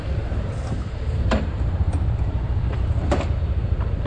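Motorcycle under way: a steady, loud low rumble of engine and wind on the microphone, with two sharp clicks about one and a half and three and a half seconds in.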